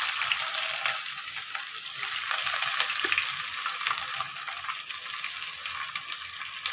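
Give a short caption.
Hot oil sizzling as sliced onions fry in a metal pot, with a metal spatula scraping and stirring them.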